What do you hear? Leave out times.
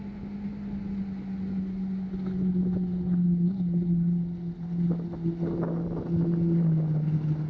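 Jet ski engine running out on the water, a steady drone whose pitch rises and falls as it speeds up and eases off.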